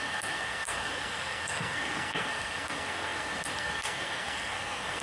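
K'nex plastic rods and connectors clicking as they are pressed together by hand: about ten small, sharp clicks at uneven intervals, the loudest about four seconds in.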